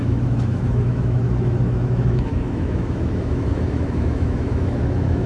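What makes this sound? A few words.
squeak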